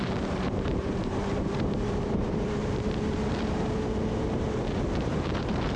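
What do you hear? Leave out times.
Heavy wind noise on the microphone over a Kawasaki Ninja ZX-10R's inline-four engine running at speed, its pitch slowly rising and falling.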